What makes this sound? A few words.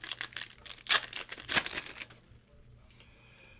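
card pack wrapper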